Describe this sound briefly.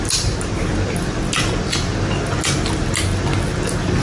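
Close-miked eating of grilled chicken with the hands: chewing, wet mouth clicks and smacks, and meat being pulled apart, in irregular sharp clicks over a steady low hum.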